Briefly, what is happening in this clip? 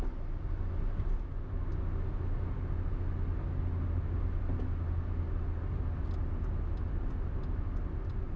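Peugeot 206 being driven: steady engine and road rumble.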